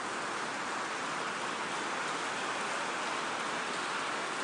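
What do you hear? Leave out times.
A large audience applauding in a big stone basilica.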